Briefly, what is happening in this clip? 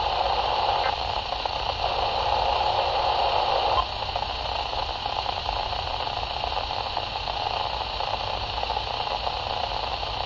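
Steady static hiss from a Midland weather radio's speaker tuned to a NOAA Weather Radio station, with no voice or alert tone.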